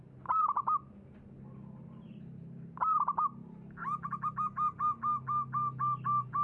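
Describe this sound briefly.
Zebra dove (perkutut) cooing.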